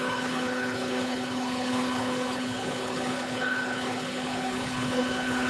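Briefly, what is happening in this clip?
Steady electric machine hum, with one constant low tone and fainter higher tones that come and go over a light hiss.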